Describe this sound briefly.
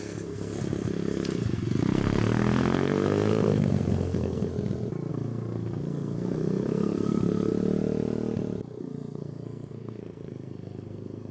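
Small pit bike's single-cylinder engine being ridden, revving up and down.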